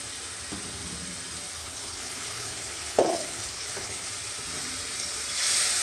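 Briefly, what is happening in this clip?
Beef curry sizzling and bubbling in a pan as a steady hiss, with a wooden spatula stirring it and a few sharp clicks against the pan.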